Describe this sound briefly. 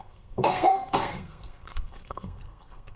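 A person coughing from a cold with a runny nose.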